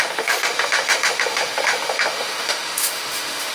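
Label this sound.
screwdriver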